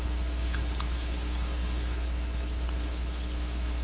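Steady electrical mains hum, with a few faint ticks about a second in.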